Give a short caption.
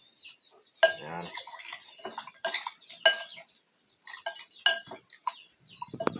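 Metal spoon clinking and scraping against a ceramic bowl while a bowl of kinilaw is stirred.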